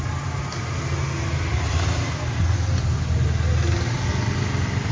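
An engine running steadily, a low, even hum.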